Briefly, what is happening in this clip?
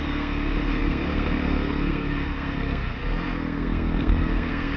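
Suzuki DR-Z dual-sport motorcycle's single-cylinder four-stroke engine running under way on a gravel road. Its pitch climbs slowly.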